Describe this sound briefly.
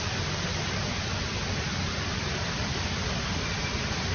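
Steady, even hiss with a low rumble beneath it, unchanging throughout, with no distinct events.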